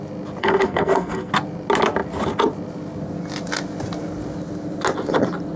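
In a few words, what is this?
spanner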